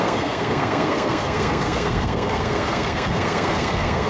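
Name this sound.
freight train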